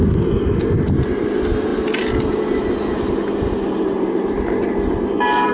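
Radio-controlled model excavator's motor and hydraulic pump running steadily as it swings and raises its boom, with a few knocks in the first second. A short horn toot sounds near the end.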